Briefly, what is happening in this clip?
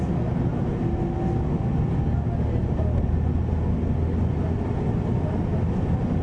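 Inside a JR 413 series electric multiple unit motor car (KuMoHa 413-5) under way: the traction motor whine climbs steadily in pitch as the train gathers speed, over a dense rumble of running noise. Loud air-conditioning noise runs underneath.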